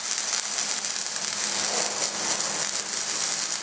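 Electric arc welding on steel: a steady, dense crackle and hiss from the welding arc, running without a break.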